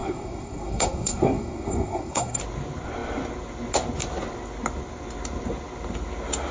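Sharp hobby blade clicking as it cuts through the attachment points of a photo-etch fret; a clean click is the sign of a sharp blade. Four loud clicks come between about a half and three and a half seconds in, then a few fainter ones.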